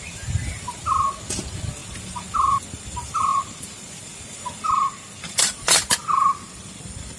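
Stainless steel idli cups clinking sharply three times about five and a half seconds in, as they are lifted out of the steamer, while a bird repeats a short call about once a second.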